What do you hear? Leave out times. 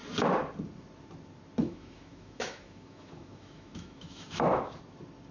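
Kitchen knife cutting a green apple on a wooden chopping board.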